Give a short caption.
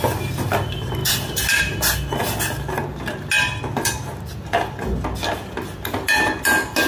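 Steel ladle clinking and scraping against a stainless steel saucepan as lumps of jaggery are stirred into water to dissolve them: irregular metallic clinks, some ringing briefly, over a low steady hum.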